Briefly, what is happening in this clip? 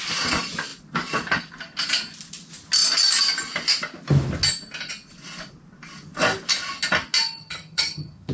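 Steel boat jack stands clanking and rattling as they are carried, unfolded and set down under a sailboat hull, in repeated bursts of metal-on-metal clatter and knocks.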